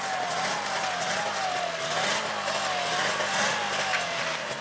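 Buran snowmobile engine running as it pulls away, its pitch wavering up and down and slowly sinking while it hauls a loaded sled through deep snow.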